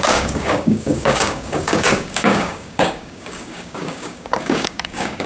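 Irregular soft knocks and rustles from movement on a staircase and from handling the phone, about ten brief sounds spread through the clip.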